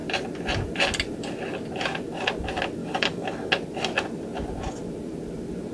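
A string of faint, irregular small metallic clicks and scrapes as the silver thumb screw holding the fashion disc of a Singer Style-o-Matic 328 sewing machine is turned counterclockwise and backed out.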